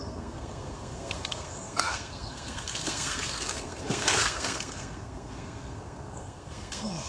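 Wet splashing and rustling as a big carp is handled on a wet unhooking mat, in a few irregular rushes, the loudest about four seconds in.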